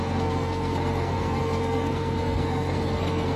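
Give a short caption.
An engine running steadily, with a constant hum held at one pitch over a low rumble.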